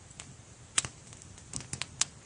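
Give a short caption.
Wood campfire crackling: irregular sharp pops and snaps, sometimes several in quick succession, over a quiet background.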